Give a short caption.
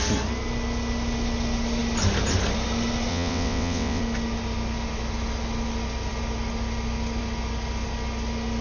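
A vehicle engine idling steadily close by.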